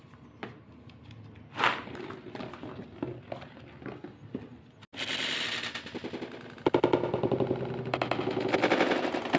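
Beyblade spinning tops clattering and clashing against each other and the walls of a cardboard stadium, a fast rattle of hits that grows loud about six and a half seconds in. Before that come scattered clicks and knocks as the tops and launchers are handled.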